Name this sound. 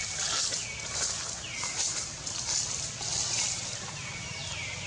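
animal call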